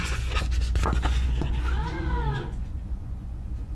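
Sticker book pages rustling as they are flipped, with a sharp click about a second in. About two seconds in comes a faint, short cry that rises and then falls in pitch.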